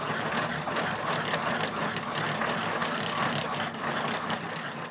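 Dog treadmill running fast under a Staffordshire Bull Terrier: a steady, rapid mechanical clatter of the belt and rollers mixed with the dog's paw strikes. It begins to fade near the end.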